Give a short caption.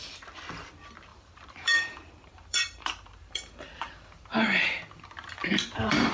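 Close-up eating sounds: chewing noodles and forks clinking and scraping on ceramic plates, heard as scattered sharp clicks.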